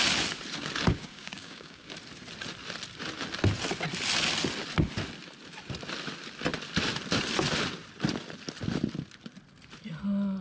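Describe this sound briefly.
Axe chopping into the fibrous trunk of a felled fan palm to split it open.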